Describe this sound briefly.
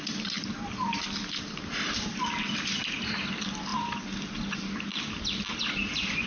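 A man eating wide rolled rice noodles.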